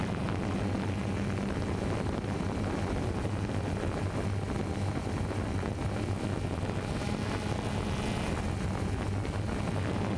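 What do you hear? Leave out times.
DJI Phantom 2 quadcopter's motors and propellers humming steadily, heard through the GoPro mounted on the drone itself.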